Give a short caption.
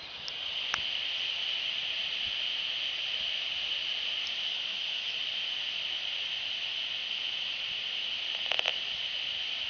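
Audio output of a handheld HF35C RF analyser held at a smart electric meter: a steady high hiss broken by a few short buzzes, the meter's RF transmission pulses made audible.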